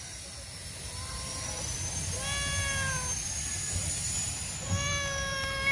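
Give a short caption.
Stray tabby tom cat meowing for food.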